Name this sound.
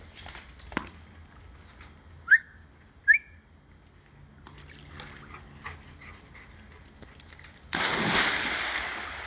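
dog splash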